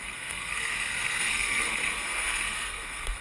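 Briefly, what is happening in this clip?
Wind rushing over the microphone of a paraglider pilot's camera in flight, swelling and fading in gusts.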